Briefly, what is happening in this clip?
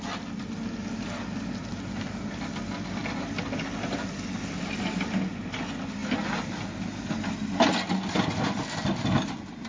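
Hidromek Supra backhoe loader's diesel engine running steadily while its backhoe digs a trench, with scattered clunks and scrapes of stones and soil against the bucket.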